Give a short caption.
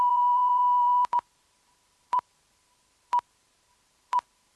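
Line-up test tones on the leader of a BBC programme tape. Steady pure tones step through pitches: a mid tone, a deep low tone, a high tone.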